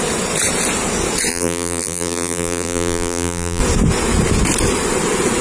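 Honeybees buzzing steadily around an opened hive while the frames are worked, with about five sharp knocks and clicks from handling the frames and box.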